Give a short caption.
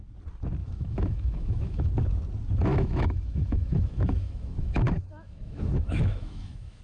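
A kayak hull being dragged over a grass lawn, heard through a camera mounted on its bow.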